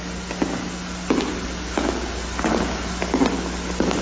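Hard-soled shoes tapping across a stage floor: slow, evenly paced footsteps, about one step every two-thirds of a second, each a short tap.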